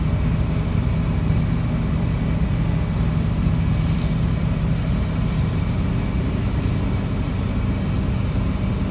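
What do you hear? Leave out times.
Steady low rumbling hum with no distinct events.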